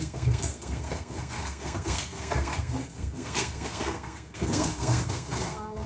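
Hands working packing tape onto a large cardboard box: tape and cardboard rubbing and rustling, with irregular knocks against the box.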